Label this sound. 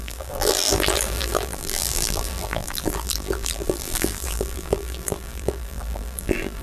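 eating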